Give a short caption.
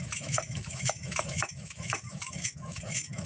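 Stone roller knocking and grinding on a flat grinding stone (sil-batta) as garlic, dried red chillies and cumin are crushed into masala.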